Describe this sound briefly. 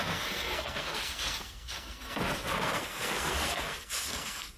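Snow crunching and scraping in irregular bursts as feet tread through deep snow and snow is packed along the base of the shelter.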